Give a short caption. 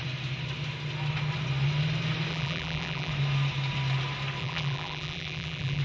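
Jeep Wrangler's engine running steadily at low revs.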